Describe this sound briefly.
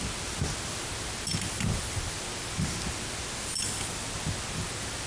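A ratchet wrench clicking faintly in short, irregular runs of a few clicks as bolts are run down.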